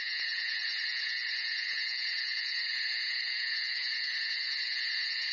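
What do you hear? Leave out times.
Steady high-pitched night animal calls with scattered fainter calls.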